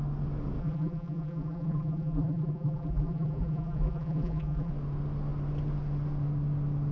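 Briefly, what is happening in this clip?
1989 Toyota Celica GT-S four-cylinder engine under way, heard from inside the cabin over road and tyre noise.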